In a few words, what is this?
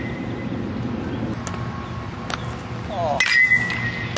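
baseball bat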